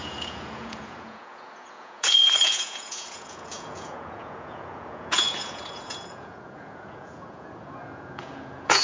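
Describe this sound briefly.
Metal chains of a disc golf basket clashing and jingling as flying discs hit them, four separate times. Each hit is sudden and rings briefly.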